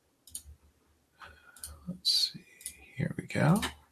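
A few faint, scattered clicks, with a short, quiet murmur of voice near the end.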